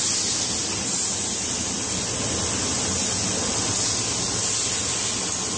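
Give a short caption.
Automatic juice bottle filling and foil-sealing machine running: a steady hiss with a faint low hum underneath.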